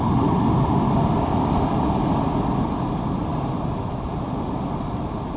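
Low, steady rumbling background noise that swells slightly about half a second in and then slowly eases off.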